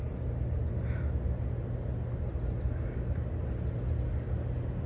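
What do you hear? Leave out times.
Approaching diesel locomotive.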